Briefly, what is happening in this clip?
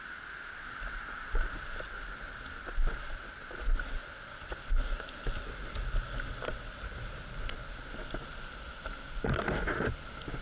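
Wind rumble on a handlebar-mounted camera's microphone while riding.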